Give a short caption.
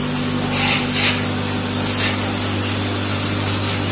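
A wooden rolling pin rolls out dough on a wooden board, giving a few faint light knocks, over a steady low hum with a faint hiss.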